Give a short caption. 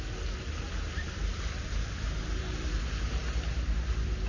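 Continuous low rumble of wind buffeting the microphone, mixed with the drone of a running engine whose faint steady tones come and go.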